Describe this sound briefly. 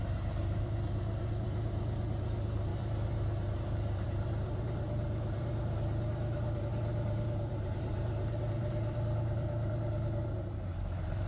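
Heavy tracked vehicle's engine running steadily with a constant low hum, holding the same pitch throughout without revving.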